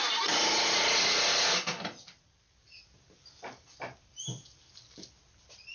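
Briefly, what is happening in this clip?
Power drill driving screws to fasten the miter saw down.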